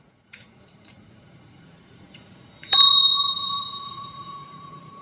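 A single loud metallic strike about two and a half seconds in, ringing out in a clear bell-like tone that fades over about two seconds. A few faint clicks come before it.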